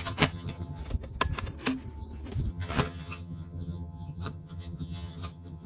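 Irregular metallic clicks and clinks of a brake shoe and its springs being worked into place by hand on a golf cart's rear drum-brake backing plate, over a low rumble.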